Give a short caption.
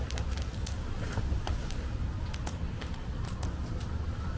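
Wood fire in a fire pit crackling.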